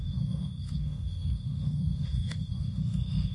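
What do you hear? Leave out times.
Continuous low rumble with a steady high-pitched insect drone over it, and a few faint clicks.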